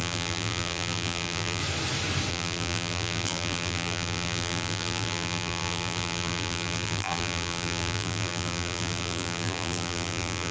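Steady sizzling of food frying in oil in pans on a gas stove, with a few sharp metal clinks of a steel slotted ladle against the pans and stovetop, the loudest about seven seconds in.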